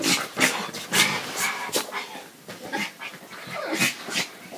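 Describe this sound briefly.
A rat terrier and a Weimaraner play-fighting.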